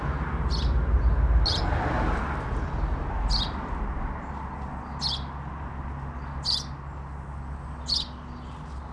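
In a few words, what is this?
robin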